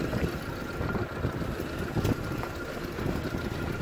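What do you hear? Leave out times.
Outboard motor running steadily at low trolling speed: an even hum with a constant whine over a low rumble.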